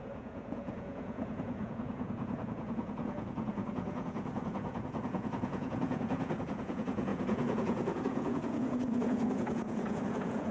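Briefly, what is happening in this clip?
Steam locomotive working hard as it pulls a passenger train away, its exhaust beating rapidly over the rumble of the coaches on the rails.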